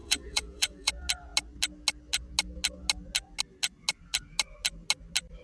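Countdown timer ticking: short, sharp ticks at an even pace of about four a second, stopping near the end.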